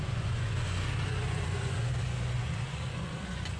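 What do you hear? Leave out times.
Pastry rolls deep-frying in a wok of hot oil, sizzling steadily.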